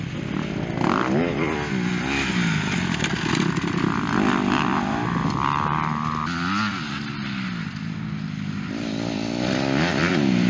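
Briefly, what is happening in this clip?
Dirt bike engines revving, their pitch rising and falling repeatedly as riders accelerate and shift along the track, with more than one bike at times.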